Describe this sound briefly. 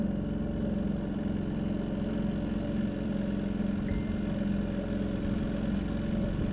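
Small boat's outboard motor running steadily, an even engine drone under way.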